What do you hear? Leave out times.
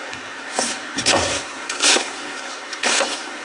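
Chef's knife chopping a peeled onion on a cutting board.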